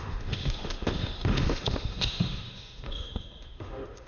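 Basketball bouncing and sneakers squeaking on a hardwood gym floor as players sprint and cut, with repeated sharp thuds of ball and feet and several drawn-out high squeaks, in a reverberant gymnasium.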